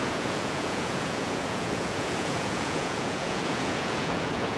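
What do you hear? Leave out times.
Breaking waves and churning whitewater surf: a steady, even rush with no distinct breaks or crashes.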